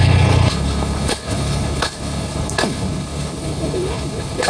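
A wooden club hammering the back of a knife blade to drive it through a large rohu fish on a wooden log chopping block. There are four sharp knocks: three about three quarters of a second apart, then a fourth after a longer pause.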